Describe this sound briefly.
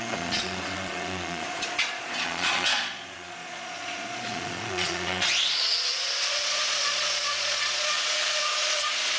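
Handheld grinder with a hoof-trimming disc grinding a cow's hoof.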